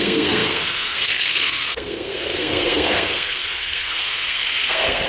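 Several die-cast 1/64 scale cars rolling down a plastic Hot Wheels track, a steady rushing hiss that swells and fades a few times, with a few sharp clicks near the end.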